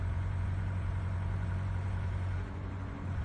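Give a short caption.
Wheeled skid steer loader's engine running steadily as the machine drives and works its loader arms. Its note shifts several times as the load changes.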